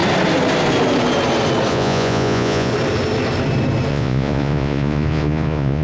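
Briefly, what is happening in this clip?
Jet airliner passing close by, loud.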